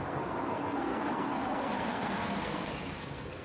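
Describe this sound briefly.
A pickup truck driving past close by.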